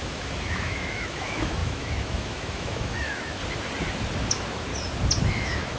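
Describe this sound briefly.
Common kingfisher giving short, high-pitched call notes over a steady hiss.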